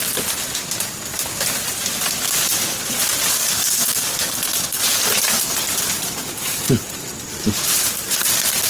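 Leaves and dry twigs rustling and crackling as a person clambers through tangled brush on a fallen tree. The crackles are irregular, and they come thickest about three to four seconds in and again near the end.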